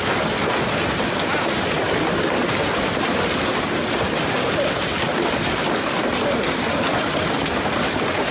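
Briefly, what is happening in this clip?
Heavy hail pelting the ground in a dense, steady clatter of countless small impacts.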